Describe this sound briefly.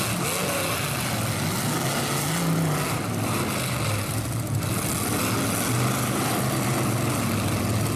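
Demolition derby cars' engines revving hard, over and over, their pitch sweeping up and down and overlapping.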